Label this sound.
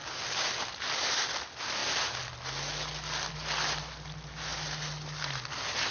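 footsteps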